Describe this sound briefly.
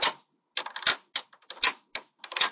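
Small metal magnetic balls clicking as they are pressed and snapped onto a slab of other magnetic balls.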